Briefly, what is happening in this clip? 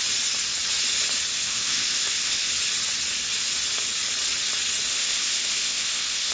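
DC TIG welding arc burning at full amperage, 165 amps, on quarter-inch steel: a steady, high-pitched hiss that holds even throughout.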